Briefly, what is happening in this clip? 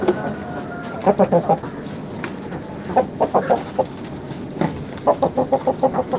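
Chickens clucking in short, quick runs of notes, several times over.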